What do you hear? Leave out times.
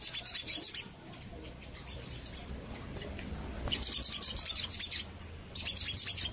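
Sogon sunbird singing in long bouts of rapid, high chattering trills: three bouts broken by short pauses.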